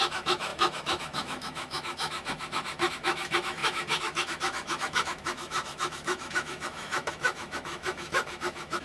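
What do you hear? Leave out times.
Fret saw cutting a thin wooden blank held on a bench pin, with rapid, even back-and-forth strokes.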